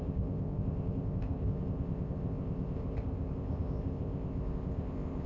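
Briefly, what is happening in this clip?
Inside a moving city route bus.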